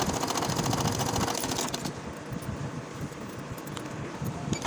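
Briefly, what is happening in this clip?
Janome sewing machine stitching a blind hem at speed, the needle ticking rapidly over a steady motor hum.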